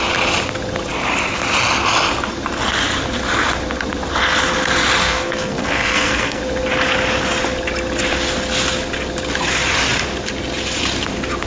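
Slalom skis carving and scraping across firm snow, one swish at each turn, about once a second, with a few sharp clicks in between.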